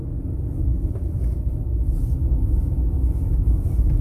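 A car driving at steady speed: a low, even rumble of road and engine noise.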